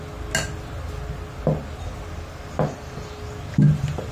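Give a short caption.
Spoons knocking against glass mixing bowls as flour is scooped from one bowl into another and stirred: about eight separate taps and clinks.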